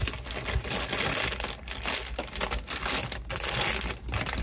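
Clear plastic bag crinkling and rustling in irregular crackles as a large Bowie knife is worked out of it.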